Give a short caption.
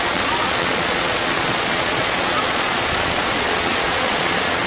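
Waterfall: thin streams of water falling down a rock face and splashing below, a steady, even rush.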